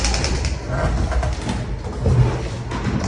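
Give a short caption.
A wooden door creaks and clicks as it is pushed open, and steps sound on a hardwood floor.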